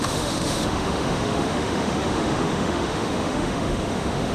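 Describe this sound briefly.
Surf washing up on the beach, with wind on the microphone: a steady rumbling hiss.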